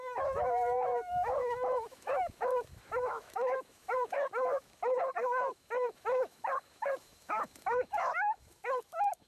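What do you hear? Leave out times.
Two beagles baying as they trail a rabbit's scent in a brace trial.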